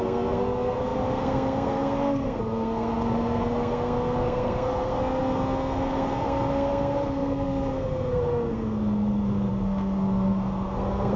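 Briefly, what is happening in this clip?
Lotus Elise SC's supercharged 1.8-litre Toyota four-cylinder engine under hard acceleration, heard from inside the cabin. The note climbs steadily through the revs and drops or jumps at a few gear changes and downshifts for corners.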